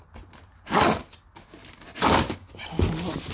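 A cardboard shipping box and bubble-wrapped parts being handled, with rustling and crinkling packaging. It comes in several separate bursts, the loudest about one second and two seconds in, then a quicker run of shorter rustles near the end.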